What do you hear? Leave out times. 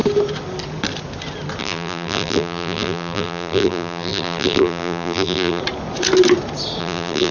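Shock absorber upper-mount parts being handled and fitted onto the strut's piston rod.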